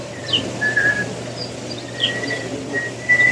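Birds calling faintly: scattered short high chirps and a few thin, steady whistled notes.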